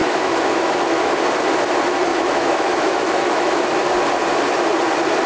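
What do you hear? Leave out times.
Steady machinery running in a boat's engine room: an even, unchanging rushing hum with a few faint steady tones.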